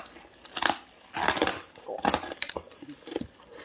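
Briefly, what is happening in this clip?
Chunks of ice being bitten and chewed close to the microphone.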